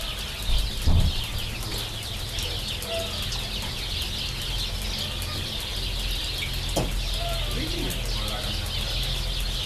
Morning, it snowed and the wolves are hauling.